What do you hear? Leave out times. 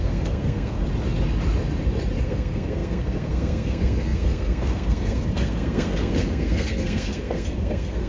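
Canadian National freight train's tank cars and boxcars rolling past close by: a steady low rumble of wheels on rail, with clacks as the wheelsets cross rail joints.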